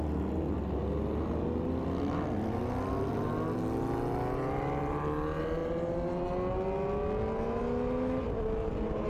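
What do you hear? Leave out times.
Motorcycle engine accelerating while riding, with low wind rumble on the microphone.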